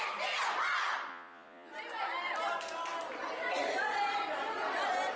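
A group of girls shouting together in a team huddle cheer, breaking off briefly just before one and a half seconds in, then many voices talking and calling out at once.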